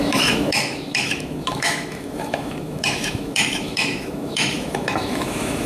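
A metal spoon clinking and scraping against a glass dish while scooping thick batter: about ten short, sharp taps at irregular intervals.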